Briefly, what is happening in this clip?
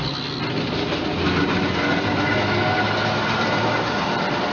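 Tram running along street track: a continuous rumble with clattering from the wheels on the rails.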